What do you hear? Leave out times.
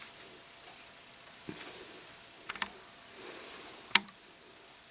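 An apple being split apart by hand: a few small crisp cracks as the flesh starts to give.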